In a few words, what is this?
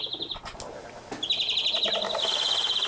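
greenfinch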